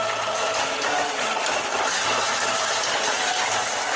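Hail pelting down hard in a heavy storm: a dense, steady rattle of countless small impacts.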